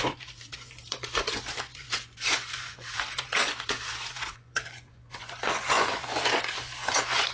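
Clear plastic die-storage sheet with thin cutting dies on it being handled: crinkly plastic rustling in two longer stretches, with scattered sharp clicks and taps.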